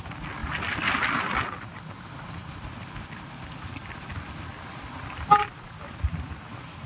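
Road traffic noise, louder for about a second near the start, with one short vehicle horn toot a little past halfway.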